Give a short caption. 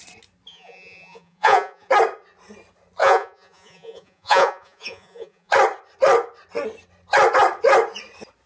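A dog barking repeatedly in shelter kennels, in bouts of two or three barks separated by short pauses.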